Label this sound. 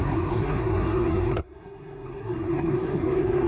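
room hum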